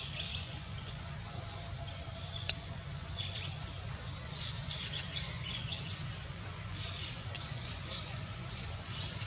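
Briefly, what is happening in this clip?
Outdoor forest ambience: small birds chirping now and then, with short whistled notes, over a steady low rumble and a few faint clicks.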